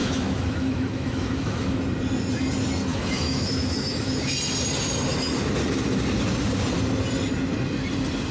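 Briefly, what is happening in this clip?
Double-stack intermodal freight cars rolling past: steel wheels running on the rails in a steady loud rumble with a low drone, high-pitched wheel squeal coming and going, and scattered clicks of wheels over rail joints.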